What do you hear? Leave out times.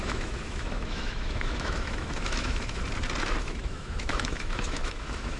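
Ibis Oso e-bike rolling down a dirt and gravel trail: a steady low rumble of wind on the microphone and knobby tyres on dirt, with many small clicks and rattles from grit and bumps.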